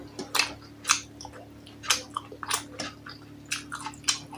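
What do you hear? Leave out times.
Close-mouthed chewing of a mouthful of rice and curry, heard as soft, irregular wet clicks and smacks, with fingers mixing rice on a steel plate.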